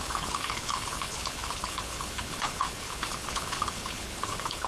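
Wooden craft stick stirring thick acrylic paint in a plastic cup, an irregular run of small clicks and scrapes as the stick knocks against the cup's sides, with a few sharper knocks. The paint is being mixed with pouring medium and water to thin it for pouring.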